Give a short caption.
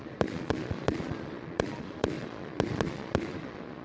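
Aerial fireworks display.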